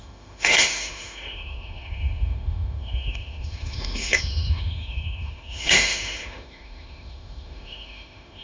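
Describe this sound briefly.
Two 24 kg kettlebells being jerked in a steady set.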